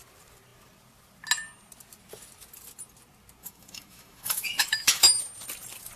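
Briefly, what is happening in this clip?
Metal clinks and rattling from a mesh metal screen gate and its latch being worked open.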